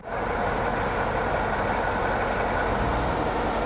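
A truck-mounted crane's engine running steadily at a rescue site. It is a continuous, even mechanical noise with a low rumble underneath and no rhythm or change in pitch.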